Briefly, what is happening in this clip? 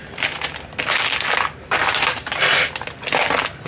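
Packaging crinkling and rustling in irregular bursts as it is handled.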